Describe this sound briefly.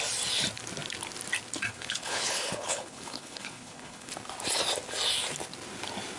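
Close-miked eating sounds of rice with dal and chicken gravy eaten by hand: wet chewing and lip smacks.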